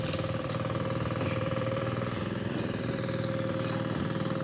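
A small engine idling steadily, with an even low drone and a fast, regular throb. A few light clicks come in the first second.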